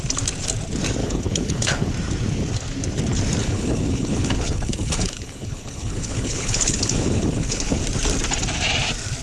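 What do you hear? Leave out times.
Kona Honzo ST hardtail mountain bike riding fast over dirt singletrack: steady tyre and trail rumble with frequent clicks and rattles from the bike, and wind buffeting the GoPro's microphone.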